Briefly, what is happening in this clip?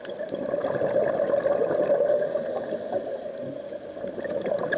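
Scuba diver breathing through a regulator underwater: a hiss on each inhale.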